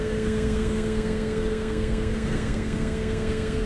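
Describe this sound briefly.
Honda CBR 650R's inline-four engine running at a steady cruising speed under a constant rush of wind.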